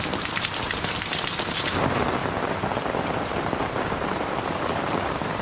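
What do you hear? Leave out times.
Steady rain falling on tiled roofs and leaves and running off the eaves, a dense even hiss.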